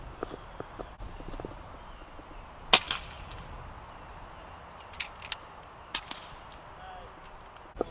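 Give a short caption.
Air rifle shots.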